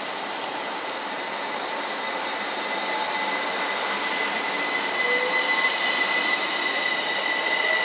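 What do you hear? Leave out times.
Northern Rail Class 333 electric multiple unit moving past the platform: steady running noise with a high, steady whine, slowly growing louder.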